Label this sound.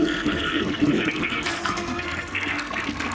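toilet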